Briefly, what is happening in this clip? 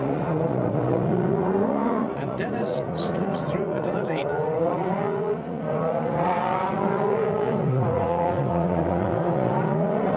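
Rallycross race cars' engines revving hard, the pitch climbing and dropping repeatedly through gear changes and corners, with sharp crackles.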